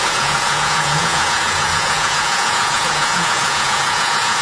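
Car engine idling, a steady hum whose lowest part fades about halfway through.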